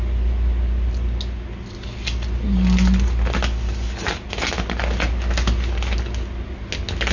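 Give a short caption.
Adhesive vinyl being peeled off its backing sheet by hand and crumpling as the excess is weeded from a cut design, a run of crackles and crinkles.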